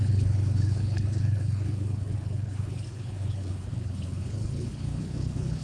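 A motor vehicle engine running with a steady low drone, loudest at the start and slowly easing off.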